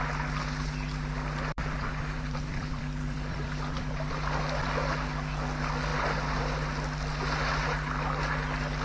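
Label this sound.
microphone hum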